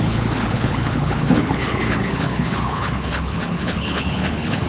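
Newspaper cone of chickpeas being shaken and handled, the paper crackling in short, irregular rustles, with one sharper knock about one and a half seconds in. A steady traffic rumble runs underneath.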